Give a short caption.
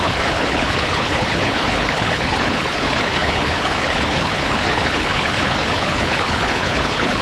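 Fast-moving river water rushing steadily over rocks.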